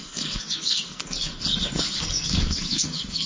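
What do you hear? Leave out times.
Wild songbirds chirping around a feeder: many short, high chirps overlapping steadily.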